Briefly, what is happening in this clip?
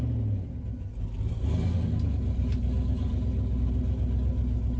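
Turbocharged 351 Windsor V8 of a 1995 Mustang running while the car is driven, heard from inside the cabin.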